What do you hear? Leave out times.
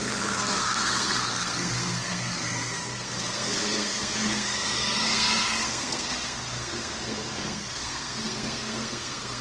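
HO-scale model train running on the layout: a steady mechanical hum and whine.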